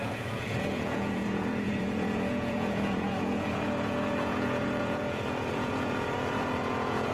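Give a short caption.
A steamroller's engine running steadily.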